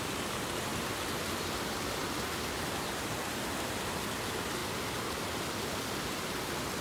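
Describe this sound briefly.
Steady rushing noise, even in level, with no distinct events in it.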